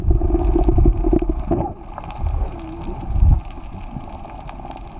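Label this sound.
scuba bubbles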